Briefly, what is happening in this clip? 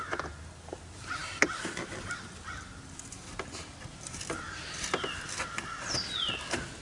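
Hands working behind a plastic wheel-well liner make scattered clicks, knocks and rustles.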